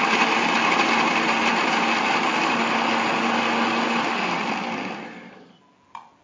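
Electric mixer grinder with a stainless-steel jar running at full speed, grinding a dry white ingredient with the lid held down by hand. It is switched off about four and a half seconds in and the motor spins down over about a second. A short knock follows.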